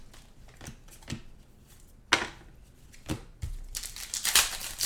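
Foil trading-card pack wrappers crinkling and tearing as packs are ripped open by hand: sharp crackles about once a second, then a denser run of crinkling near the end.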